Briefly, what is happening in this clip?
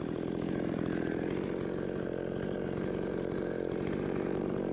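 Petrol chainsaw cutting through a coconut palm trunk at full throttle, its pitch wavering as the chain works in the wood.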